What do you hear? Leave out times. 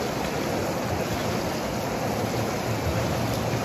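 Steady splashing and churning of pool water from swimmers doing front crawl.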